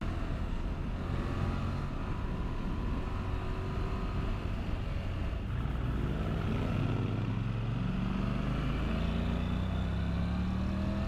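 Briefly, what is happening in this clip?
Honda NC750X parallel-twin engine under way, its pitch climbing several times under acceleration and dropping back between bends, over steady wind rush at riding speed.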